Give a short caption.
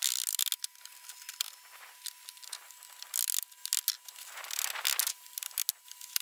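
Glass panels clinking and knocking against a wooden frame as they are slid down into its channels.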